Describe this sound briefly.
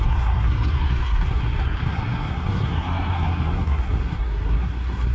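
Diesel engines of a tractor grab loader and an E-taen farm truck running steadily in a low rumble while sugarcane is loaded.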